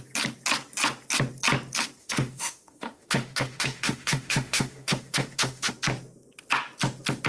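Chef's knife rapidly dicing an onion on a cutting board: quick, even knocks of the blade on the board, about five a second, breaking off briefly twice.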